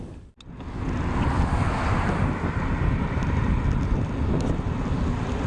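Wind buffeting a bicycle-mounted camera's microphone while riding, mixed with the running noise of road traffic. The sound drops out abruptly for a moment a little under half a second in, then resumes steadily.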